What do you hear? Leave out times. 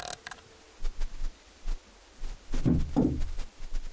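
Hammer striking a wood chisel to chop out a joint in a piece of itoba wood.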